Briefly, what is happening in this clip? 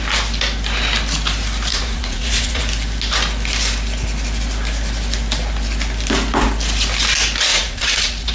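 Pencil scratching on paper amid small breakfast-table noises: a biscotte crunching, and paper and crockery handled.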